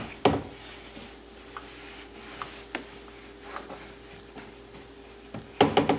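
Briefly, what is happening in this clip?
Cloth and hand scrubbing and knocking against the metal vent grille and flap of a GE Spacemaker over-the-range microwave: a few sharp knocks and clatters.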